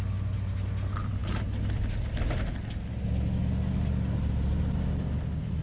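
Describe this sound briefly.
Engine of a 1987 Class A motorhome heard from inside the cab, running at low speed with a deep drone whose pitch shifts with the throttle a few times.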